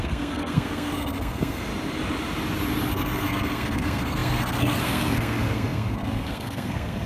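Steady freeway traffic with a Transperth B-series electric train running past on the line alongside. A truck goes by in the second half, adding a low engine hum.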